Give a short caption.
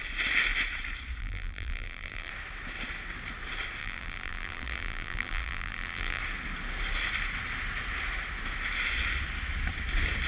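Edges carving and scraping across groomed snow on a fast downhill run, with wind rushing on the microphone.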